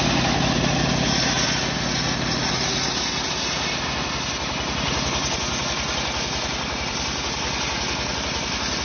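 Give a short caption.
Homemade band sawmill running steadily, its engine driving the band blade as it saws a teak log.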